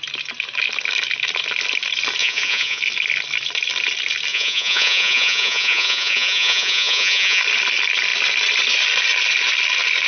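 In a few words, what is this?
frying chicken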